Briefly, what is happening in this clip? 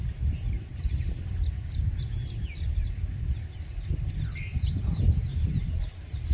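Outdoor ambience: a steady high insect drone, with scattered short bird chirps, over a low uneven rumble that is the loudest sound throughout.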